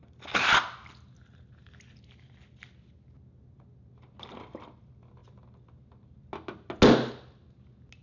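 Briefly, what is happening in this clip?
White glue slime being worked in a glass bowl: a silicone spatula stirs it with many small wet clicks and squelches, with two louder bursts along the way.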